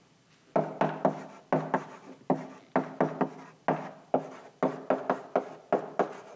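Chalk tapping and clicking on a blackboard as someone writes: a run of sharp, irregular knocks, about two or three a second, each with a short ring, starting about half a second in.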